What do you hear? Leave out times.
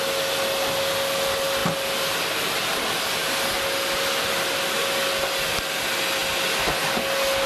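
Canister vacuum cleaner switched on.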